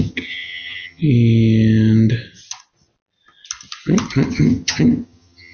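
Computer keyboard keys clicking in short runs while a markdown file is being edited, with a man's voice making short sounds without clear words and one steady hum lasting about a second.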